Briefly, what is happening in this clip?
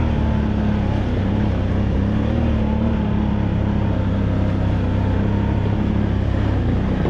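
A motor vehicle's engine running while under way.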